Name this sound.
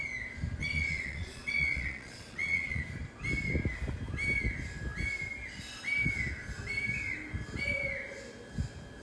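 animal call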